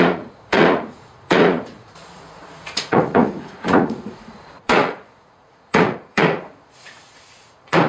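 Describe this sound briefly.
Hammer blows on a plywood cabinet, about a dozen sharp knocks, each with a short woody ring.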